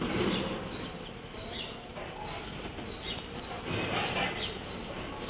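Birds chirping: one high note repeated over and over, with a few short falling calls in between.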